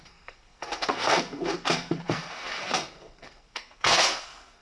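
Nerf Mega Centurion blaster being handled and primed, with a run of plastic clicks and rattles, then one sharp, loud burst about four seconds in as it is fired with no dart loaded.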